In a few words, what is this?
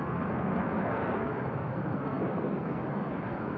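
jet engine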